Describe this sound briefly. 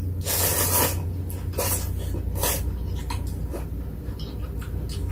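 Two people eating beef short-rib soup with noodles from stone pots: repeated wet slurps of noodles and broth.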